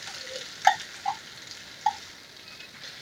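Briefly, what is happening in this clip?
Wet ground onion-tomato-chilli paste sizzling as it hits hot sesame oil in a clay pot.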